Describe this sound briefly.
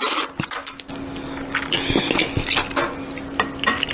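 Close-up eating sounds of thick noodles in spicy seafood noodle soup.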